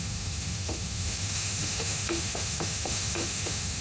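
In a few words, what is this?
frying food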